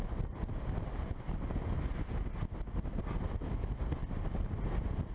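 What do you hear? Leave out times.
Truck driving at speed on the highway, heard from above its cab: a steady low rumble of engine and tyres with wind buffeting the microphone.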